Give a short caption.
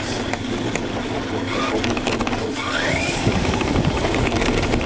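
Brushless electric motor of an ECX Torment RC truck whining, its pitch rising and falling again and again as the throttle is worked. Under it runs a steady rumble of tyres on asphalt, heard close up from a camera riding on the truck's roof.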